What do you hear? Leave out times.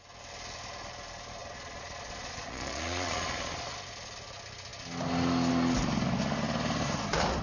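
Snowmobile engine running.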